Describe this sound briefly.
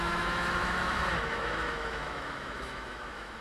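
Rotax two-stroke kart engine heard from onboard at race pace, climbing in pitch through long pulls and dropping off sharply a few times as the driver lifts for corners, with a steady hiss under it.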